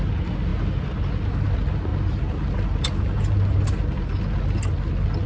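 Steady low rumble of a car cabin in heavy rain, with a few faint sharp clicks about two and a half, three and a half and four and a half seconds in.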